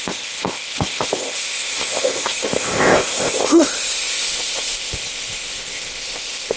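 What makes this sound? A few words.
hammer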